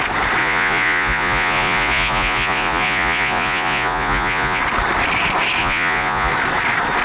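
Steady wind rushing over a bicycle-mounted action camera's microphone at about 50 km/h, a constant noise with rumble underneath.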